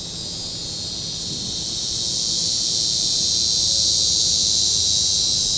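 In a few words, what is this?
insects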